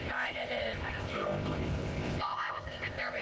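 Steady low rumble of a coach bus on the road, heard inside the passenger cabin, with a girl talking over it.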